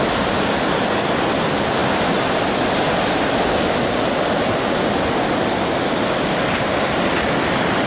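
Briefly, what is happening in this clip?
Flood-swollen creek rushing and churning over boulders: a loud, steady rush of muddy floodwater.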